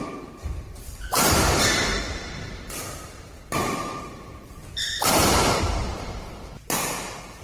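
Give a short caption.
Badminton rackets striking a shuttlecock in a fast rally of smashes and returns.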